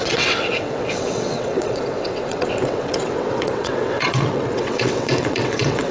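Small clicks and rattles of crimped wire lugs being handled and fastened into a VFD's screw terminal block with a screwdriver, with the sharpest click about four seconds in and a run of smaller ones after it.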